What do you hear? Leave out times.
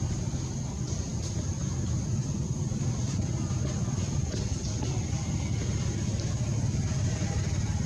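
Steady low rumble of a running motor, growing louder through the clip.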